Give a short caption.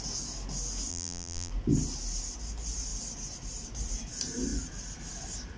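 Dry-erase marker rubbing and squeaking on a whiteboard as words are written out in cursive, in long strokes with short breaks between them.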